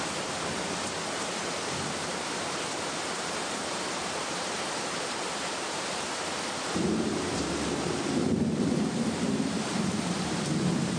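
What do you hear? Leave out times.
Heavy rain pouring steadily onto concrete paving in a thunderstorm.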